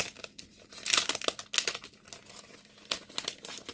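Clear plastic bag crinkling in a series of irregular crackles as a card is handled and slid back into it, loudest a little after a second in.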